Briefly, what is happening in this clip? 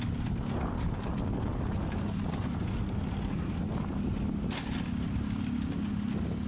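Motorcycle engine running at steady riding speed, a constant low hum under wind rushing over the microphone.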